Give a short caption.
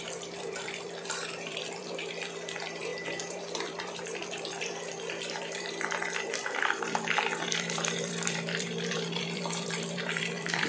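Chicken pieces frying in hot oil in a pan.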